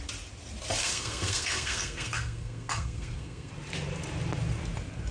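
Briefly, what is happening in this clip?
Metal spoon clinking against a steel bowl and pot as chicken korma is scooped out and dropped onto rice: several faint separate clicks, with soft scraping and wet spooning between them.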